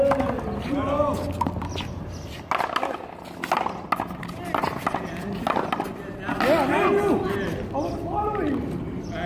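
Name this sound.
paddle ball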